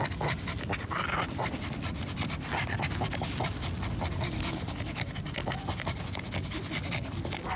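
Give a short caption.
Shih Tzu panting hard in quick, irregular huffs with a stick clamped in its teeth while playing tug-of-war.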